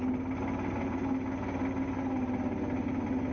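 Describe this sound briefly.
New Holland 3630 TX Super tractor's three-cylinder diesel engine running while it pulls a rear levelling blade through the soil.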